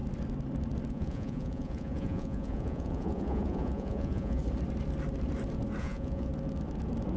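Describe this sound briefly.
A 2005 Nissan Titan's 5.6-litre V8, heard from inside the cab, idles low.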